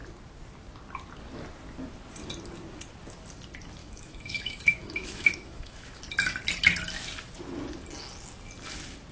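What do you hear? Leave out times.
A wet cloth squeezed and worked over a bowl of water.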